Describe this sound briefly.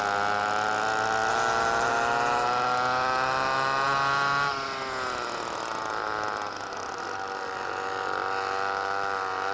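Vintage rear-engine kart's two-stroke engine at racing speed, heard from the driver's seat.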